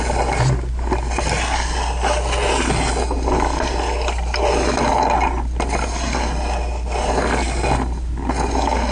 Matchbox car
creak, squeaking, children, squeaky, creaky, squeak, car, wheel, toy, matchbox-car